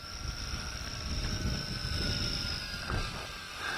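Tarantula X6 quadcopter's small brushed motors and propellers in flight: a steady high whine over uneven low noise, with a short click about three seconds in.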